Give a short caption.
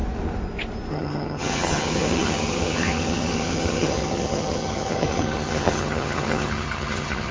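Bus interior.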